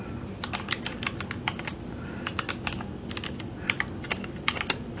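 Typing on a computer keyboard: quiet, irregular keystrokes starting about half a second in.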